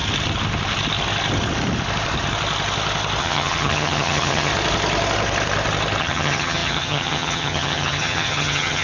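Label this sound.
tractor engine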